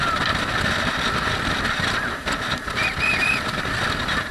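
Speedboat under way at speed: its engine runs steadily under a rush of wind and water noise. A brief high-pitched squeal sounds a little over two and a half seconds in.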